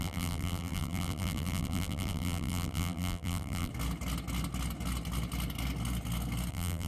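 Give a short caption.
Chevrolet Camaro 1LE's V8, fitted with an aftermarket camshaft, idling through its exhaust with a choppy, uneven lope.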